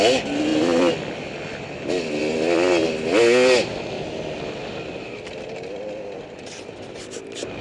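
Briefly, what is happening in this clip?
Dirt bike engine heard close from a camera on the bike, revving up and falling back again and again as the rider works the throttle and gears.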